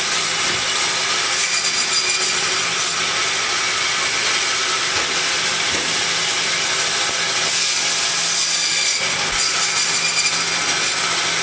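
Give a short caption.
Steady machine noise with several held tones, unbroken throughout and swelling brighter a few times.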